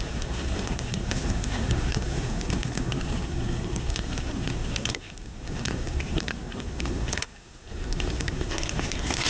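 Wood campfire crackling, with scattered sharp pops over a steady low rumble. The sound drops out briefly twice, about halfway through.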